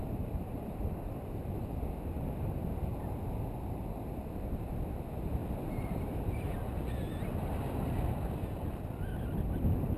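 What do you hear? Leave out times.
Airflow buffeting the camera microphone during a tandem paraglider flight.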